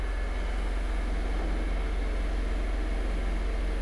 Beitou, Taipei - Being renovated house
Beitou District, Taipei City, Taiwan, 15 October 2012